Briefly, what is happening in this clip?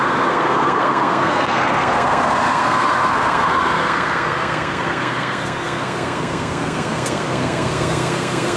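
Road traffic: the rush of passing cars on the road, rising and fading.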